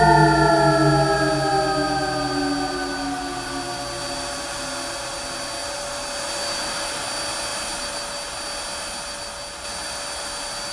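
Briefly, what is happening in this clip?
Upright vacuum cleaner running on carpet with a steady whine.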